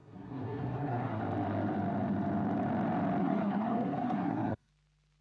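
Several speedway motorcycles racing together, their single-cylinder engines running at high revs. The sound cuts off suddenly about three quarters of the way through and fades back in just before the end.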